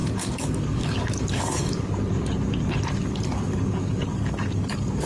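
A person chewing and slurping a mouthful of instant ramen noodles: soft, wet mouth sounds with scattered small clicks.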